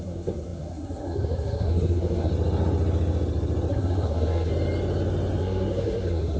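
Honda NC750X motorcycle's parallel-twin engine running at low road speed, a steady low rumble that gets louder about a second in.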